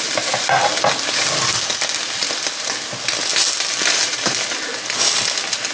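Mushroom omelette sizzling in a hot frying pan while a slotted spatula scrapes under it and folds it over, with two sharp clacks of the spatula against the pan about half a second in.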